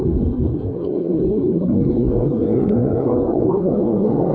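Whitewater river rapids rushing and splashing against an inflatable raft: a loud, steady rush of water, heavy in the low end.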